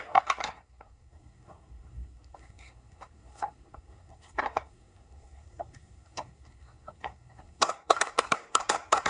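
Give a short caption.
Toy ambulances rolling and being handled.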